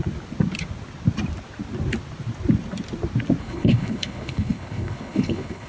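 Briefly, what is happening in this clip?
Footsteps on a wooden boardwalk: soft, uneven thumps with occasional sharp clicks.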